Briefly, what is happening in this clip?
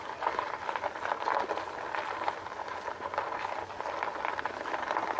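Fat tyres of a 2018 Rad Power Bikes RadRover e-bike rolling slowly over a dirt-and-gravel path: a steady crunching hiss with many small pops and clicks from the grit under the tyres.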